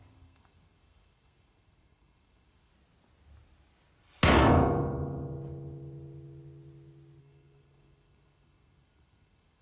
Sound effects > Objects / House appliances
Washer Door Open & Close
Washing machine/washer door opening mildly, then closing loudly.
appliance, laundry, machine, washer, washing